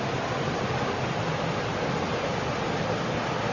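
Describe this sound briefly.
Mountain stream water rushing, a steady even hiss.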